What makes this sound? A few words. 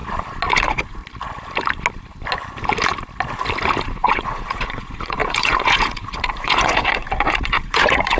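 water splashing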